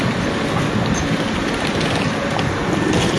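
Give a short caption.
Ichibata Electric Railway electric train (car 2113) pulling into the station and drawing up alongside the platform: a low rolling rumble that grows slowly louder.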